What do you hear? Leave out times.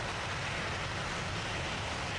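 Boeing 737 jet engines at takeoff thrust: a loud, steady roar of jet noise as the airliner rolls down the runway and lifts off.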